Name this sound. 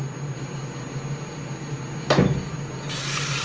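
tap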